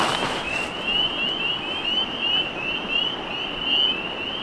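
A chorus of spring peepers: many short, rising peeps overlapping, several a second, without a break. A brief rustle in the first second.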